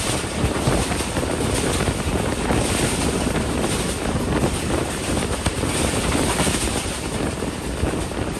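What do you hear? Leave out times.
Passenger train running fast on the rails, heard from an open coach window: a loud, steady rush of wind on the microphone over the rumble of the coach wheels on the track.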